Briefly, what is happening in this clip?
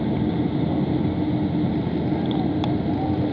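Steady low drone of a general cargo ship's engines and machinery.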